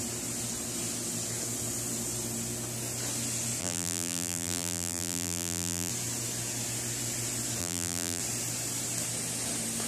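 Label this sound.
machine hum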